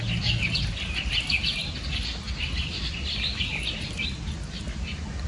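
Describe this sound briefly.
An animal's mewing cries, three of them, each falling in pitch.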